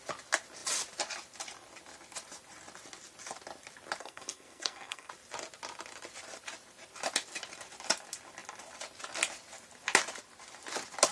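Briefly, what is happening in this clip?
Crinkling and tearing of a Funko Mystery Mini blind box's foil bag as it is handled and opened, with clicks from the cardboard box and small vinyl figures being handled.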